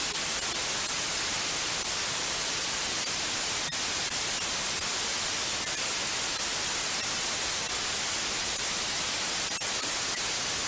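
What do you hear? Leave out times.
Steady white noise: an even, unchanging hiss, brightest in the treble.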